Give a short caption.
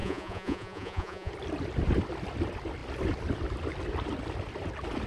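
Water washing and lapping along the hull of a small boat under way, with a low, fluttering rumble of wind on the microphone.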